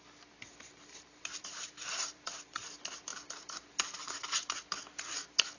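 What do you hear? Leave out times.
Paintbrush scrubbing a watered-down acrylic wash across heavy watercolor paper.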